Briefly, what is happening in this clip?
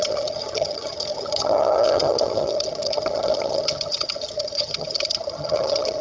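Underwater ambience.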